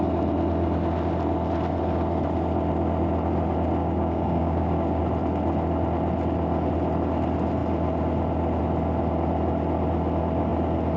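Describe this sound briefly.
Engine of a road vehicle running steadily at cruising speed, heard from on board with road noise.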